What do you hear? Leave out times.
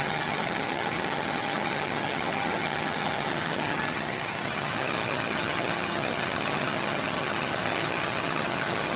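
Rans Coyote ultralight's engine and propeller running steadily with wind noise, heard inside the cockpit on the approach to land.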